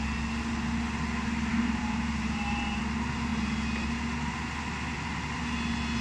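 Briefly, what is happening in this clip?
Diesel engine of a JCB 205 crawler excavator running steadily while the machine moves on its tracks, with a continuous low hum.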